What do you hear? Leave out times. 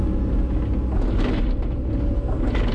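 Caterpillar excavator running under load, heard from inside the cab: a steady diesel rumble with a constant whine over it. Several sharp clunks and scrapes mark the bucket digging through snow and dirt.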